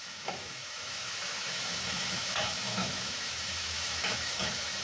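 Termites and chopped tomatoes frying in a wide pan with a steady sizzle, and a metal spoon clicking against the pan a few times.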